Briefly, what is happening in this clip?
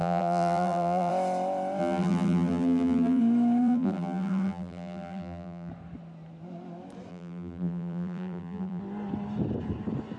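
Rally cars accelerating hard through corners on a tarmac stage, one after another. The engine note climbs and drops repeatedly as the drivers rev up, lift off and change gear.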